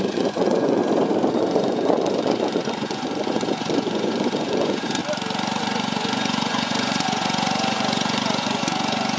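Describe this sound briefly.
Small engine of a walk-behind rice reaper running steadily as it is driven through standing rice.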